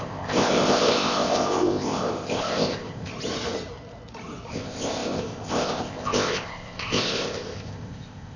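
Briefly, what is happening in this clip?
Arrma Kraton 8S brushless electric RC monster truck driving hard on grass and dirt.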